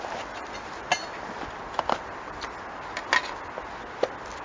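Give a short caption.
Camping kit being taken out of a rucksack and set down on the ground: a few short, sharp clicks and knocks of hard items being handled, over a steady background hiss.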